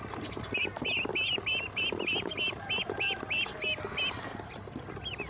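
Ducklings peeping: a run of about a dozen quick, evenly spaced high peeps, about four a second, that stops a little past the middle. Under it, their bills peck feed off the bottom of a plastic basin in rapid light taps.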